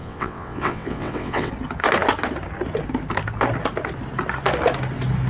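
Marbles dropped into a taped cardboard-tube marble run, clicking and knocking as they roll down and land in a cardboard box: a scatter of irregular sharp clicks, thickest about one and a half seconds in. A low steady hum builds up in the second half.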